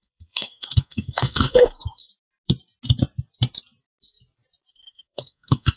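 Computer mouse clicks and keyboard keystrokes in irregular clusters of short, sharp clicks, with silent gaps between them.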